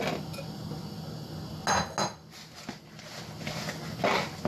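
A glass bowl knocking against the rim of a plastic mixing bowl as it is tapped empty: a few sharp knocks and clinks, two of them close together about two seconds in, one more near the end.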